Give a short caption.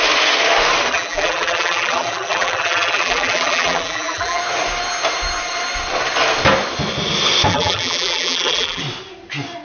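Electric hand mixer running steadily as it beats pancake batter in a bowl, with a few sharp knocks.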